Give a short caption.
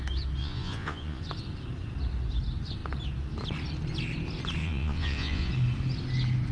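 Small birds chirping continually, with scattered sharp clicks and a low rumble underneath.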